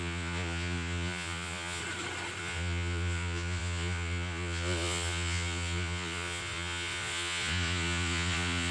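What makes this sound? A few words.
hum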